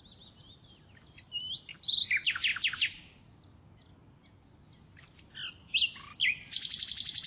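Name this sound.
bird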